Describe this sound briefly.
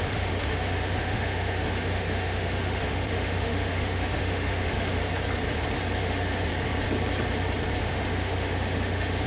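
An engine idling steadily.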